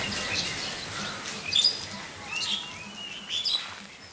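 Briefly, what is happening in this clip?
Birds chirping and calling.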